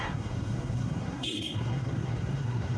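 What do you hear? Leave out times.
Road traffic running with a steady low rumble.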